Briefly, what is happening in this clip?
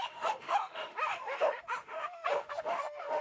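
A pack of hunting dogs on a wild boar hunt yelping and barking in rapid, overlapping calls, with high-pitched yips and whines mixed in.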